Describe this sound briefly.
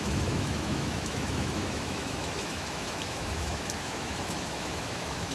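Heavy rain falling steadily in a thunderstorm, with low thunder rumbling up a few times.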